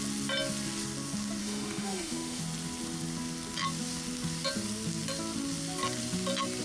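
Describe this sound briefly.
Diced onion frying in oil in a Skater 2-way skillet with a steady sizzle, stirred with a metal spoon that clinks and scrapes against the pan several times.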